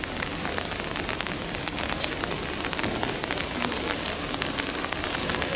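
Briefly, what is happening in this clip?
Steady rain falling, with many separate drops ticking as they land.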